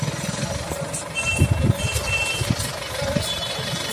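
A vehicle's engine idling, with a few faint, short high tones about halfway through and again near the end.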